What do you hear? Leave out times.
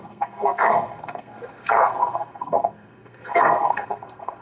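Keurig single-serve coffee maker pumping hot water into a mug.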